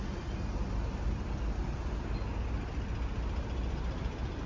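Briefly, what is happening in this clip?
City street noise.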